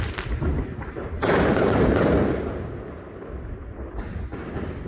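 Aerial fireworks going off: a sudden loud bang about one and a half seconds in, quickly followed by two more, then an echoing rumble that fades away. A couple of faint pops come near the end.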